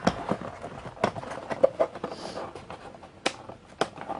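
Small cardboard box being closed by hand, its flaps folded and tucked in, giving irregular light taps and scrapes of cardboard.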